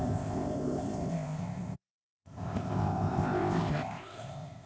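Classic sports car engines passing: a Mercedes-Benz 300 SL's straight-six rises in pitch as the car approaches, then cuts off abruptly. After a short silence a second classic race car, an Ermini 357 Sport, accelerates past, loudest about four seconds in and then fading as it goes away.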